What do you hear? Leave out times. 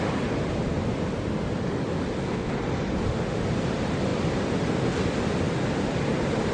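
Ocean surf breaking and washing up a sandy beach: a steady rushing noise, heaviest in the low end.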